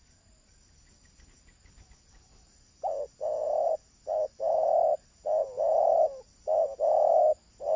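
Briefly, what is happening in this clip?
Spotted doves cooing.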